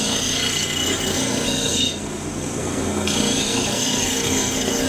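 Disc sander running with a steady hum while the end edge of a wooden door frame is pressed against the sanding disc twice, each pass a hiss lasting about two and a half seconds. Each pass takes a very light cut to flatten and smooth the edge.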